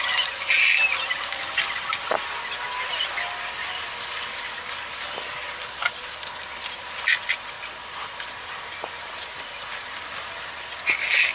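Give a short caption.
Scattered clicks and a few short, high chirping squeaks over a faint steady hum.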